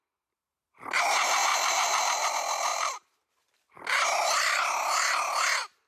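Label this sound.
dog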